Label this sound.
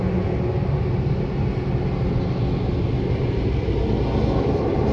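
ambient noise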